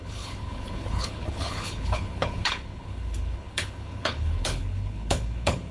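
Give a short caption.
Cleaver chopping marinated goose on a thick round chopping block.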